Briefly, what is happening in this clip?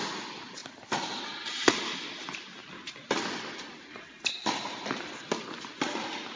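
Tennis balls struck by racquets and bouncing on an indoor hard court: a dozen or so sharp pops at uneven spacing, each ringing on in the hall's echo.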